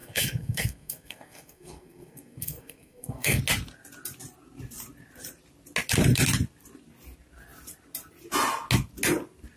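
A metal spoon clinking and scraping against a ceramic plate and small bowls in light, irregular knocks, with two louder clatters about three and a half and six seconds in.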